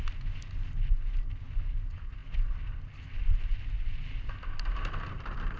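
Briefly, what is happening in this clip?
Mountain bike descending a dirt forest trail, heard from a helmet-mounted camera: wind buffeting the microphone, tyres on dirt and the bike rattling over bumps, with many sharp knocks from roots and wooden planks.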